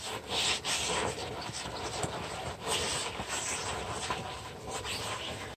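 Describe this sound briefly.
Wet cloth being worked by rubber-gloved hands in a bowl of dye standing in a tank of water: soft sloshing and squelching that swells several times.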